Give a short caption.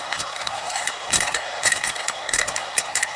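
Paper trimmer cutting photo-paper art prints.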